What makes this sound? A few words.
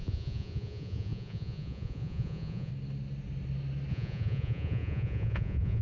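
rumble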